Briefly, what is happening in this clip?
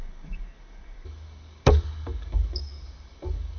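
Basketball dribbled hard on a hardwood gym floor.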